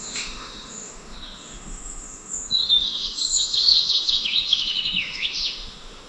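A small songbird singing: thin high whistled notes, then a fast run of high notes with quick downward sweeps starting about two and a half seconds in and lasting some three seconds.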